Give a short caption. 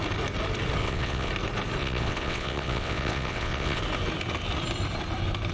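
Electric countertop blender running steadily, churning bel (wood apple) pulp into juice.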